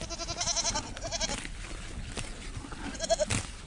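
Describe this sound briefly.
Goats bleating: about eight wavering calls, some short and faint.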